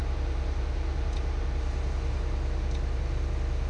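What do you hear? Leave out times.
Tadano 180G-5 crane's diesel engine running steadily, a deep constant drone heard from inside the operator's cab.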